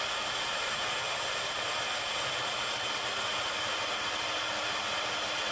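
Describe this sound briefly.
Sunbeam electric hand mixer running steadily with a motor whine, its beaters whisking kefir and flaxseed oil in a glass measuring cup until creamy.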